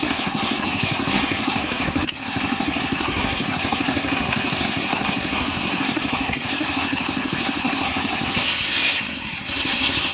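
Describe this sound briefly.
A stationary diesel engine runs steadily with a fast, even knock, driving a circular saw bench whose blade rips a split wadang log lengthwise into planks. The hiss of the blade cutting the wood swells and eases several times as the timber is pushed through.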